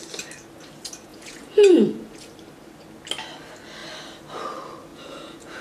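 A woman's short, loud cry about one and a half seconds in, falling steeply in pitch, a pained reaction to the burn of very spicy noodles. Around it are quiet breathing and a few light clicks of forks against ceramic bowls.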